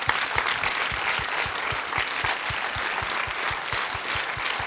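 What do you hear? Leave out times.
Theatre audience applauding.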